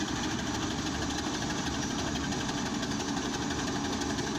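A 1921 steam tractor working under a pulling load, its engine and exhaust running steadily and loudly.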